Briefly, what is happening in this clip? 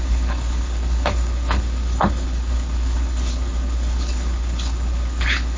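A spoon stirring thick banana bread batter in a mixing bowl: scattered clicks and taps of the spoon against the bowl.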